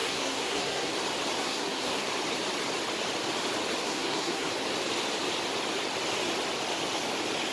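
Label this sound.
river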